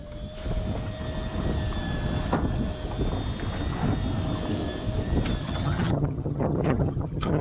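Strong wind buffeting the microphone on a boat's deck, a loud, heavy rumble. Over it a thin, steady mechanical whine runs for about six seconds and cuts off suddenly, followed by a few sharp knocks.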